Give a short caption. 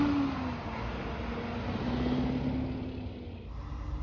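Heavy diesel trucks driving past one after another, their engines pulling as they accelerate.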